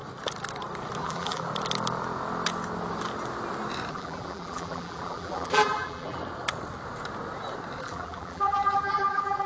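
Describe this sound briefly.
Road traffic on a busy street.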